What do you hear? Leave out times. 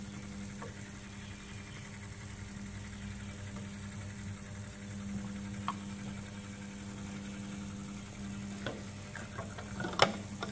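Steady electrical hum from the running copper electroplating setup, with a few light clicks and knocks as the acrylic lid and electrode assembly are handled.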